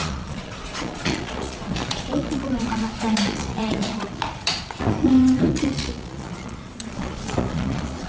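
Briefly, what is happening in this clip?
Children's voices in a room, mixed with frequent light clicks and taps of plastic bottles being handled on a wooden table.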